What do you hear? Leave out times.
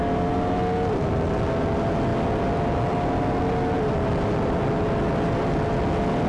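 Yamaha R1's crossplane inline-four running at highway cruising speed, its note slowly rising and falling and stepping in pitch a few times, over a heavy rush of wind noise.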